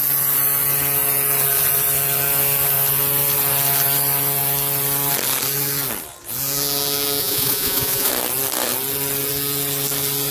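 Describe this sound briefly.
Cordless electric string trimmer running at a steady pitch.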